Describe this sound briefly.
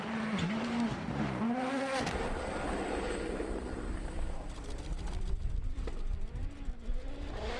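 Rally1 rally cars on a gravel stage, each with a turbocharged 1.6-litre four-cylinder engine. First a Ford Puma's engine rises and falls through gear changes.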